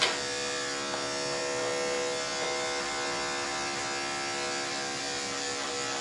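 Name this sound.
hair clippers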